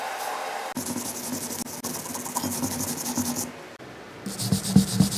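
Small steel wire brush scrubbing the fresh weld beads on a microwave transformer's steel core: a quiet, scratchy rubbing made of quick strokes, with a few louder knocks near the end.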